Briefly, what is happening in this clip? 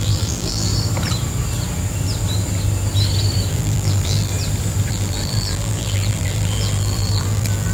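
Outdoor ambience of small birds chirping in short, repeated high calls over a steady high-pitched insect drone and a low steady hum.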